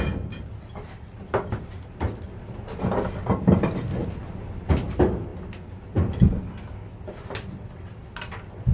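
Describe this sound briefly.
Plastic maple sap taps and tubing fittings being handled and pressed together with a hand tool: irregular clicks, knocks and clatter.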